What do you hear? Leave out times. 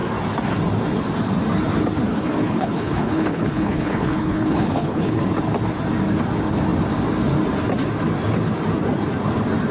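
Volk's Electric Railway car running along its narrow-gauge track: a steady rumble of motor and wheels, with occasional clicks over the rail joints.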